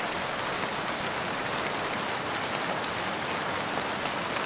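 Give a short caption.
Steady rain falling on leafy plants.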